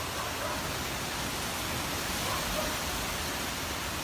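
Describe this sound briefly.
Steady, even hiss of outdoor background noise, with a few faint indistinct sounds in the distance.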